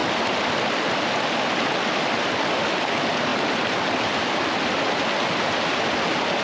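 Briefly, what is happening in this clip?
Shallow creek rushing over rocks in fast white-water riffles: a steady, unbroken rush of water.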